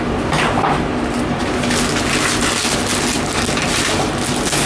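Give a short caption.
A cardboard product box is handled and opened by hand: cardboard flaps are pulled and rubbed, with a series of sharp knocks and taps. Later the cooling pad is slid out and its plastic wrap rustles.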